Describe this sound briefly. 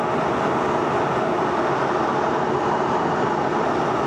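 Steady cabin noise inside a Canadair CRJ700 in cruise-like level flight, the engines' sound and airflow over the fuselage blended into one even rushing noise. The two rear-mounted turbofans keep a constant tone throughout, with no change in power.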